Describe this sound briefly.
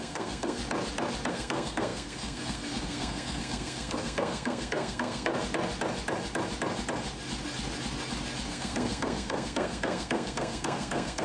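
Power hammer striking hot mild steel on the die in a fast, steady run of blows, drawing out a spatula blade.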